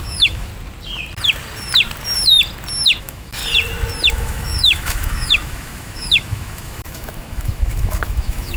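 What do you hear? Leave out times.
Chick peeping over and over.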